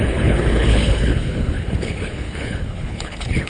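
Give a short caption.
Wind buffeting the microphone of a camera on a mountain bike ridden at speed, with the hum of the tyres on the road.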